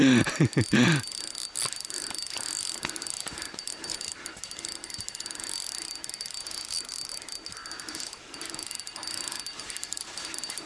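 Spinning reel being cranked to retrieve a lure: a fast, faint, even ticking from the turning reel. A brief loud voice is heard at the very start.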